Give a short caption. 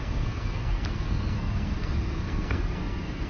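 Yale NR035A3 electric reach truck.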